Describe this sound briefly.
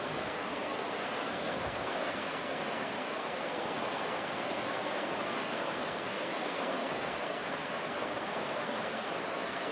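Steady rush of a fast, shallow mountain river running over rocks.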